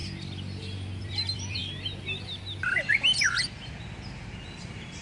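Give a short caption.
Caged songbirds chirping and calling over and over.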